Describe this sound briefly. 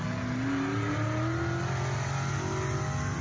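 Dirt-track vintage-class race car engine accelerating.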